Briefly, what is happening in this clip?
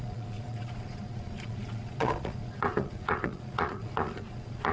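A kitchen knife slices a tofu bar into rounds on a wooden cutting board.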